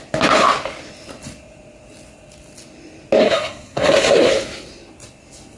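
A few short scraping and scooping sounds of a utensil moving thick vanilla pudding cream from a bowl onto a sponge cake layer, separated by stretches of near silence.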